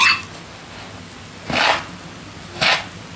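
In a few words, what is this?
stirring dough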